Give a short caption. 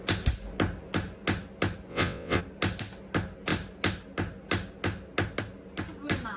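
A hammer striking a gold bar on a steel anvil block, flattening it into a strip.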